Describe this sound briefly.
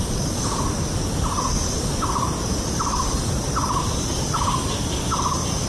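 Mountain forest insects keep up a steady, high-pitched, pulsing chorus.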